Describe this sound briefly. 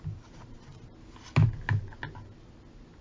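Hard plastic toy parts handled and knocked together as a mech suit's foot piece is tried against its leg: a few light clicks.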